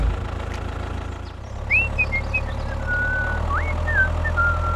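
Steady, low tractor-engine running sound with a fine pulse, for a toy mini tractor pulling a trailer. From about two seconds in, bird-like whistled calls come over it: a few short swoops upward, then longer held notes.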